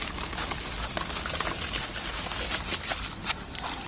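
Soaked rice grains pouring and pattering from a metal bowl into a pot of boiling water, a faint scatter of small clicks and crackles with one sharper click about three and a half seconds in.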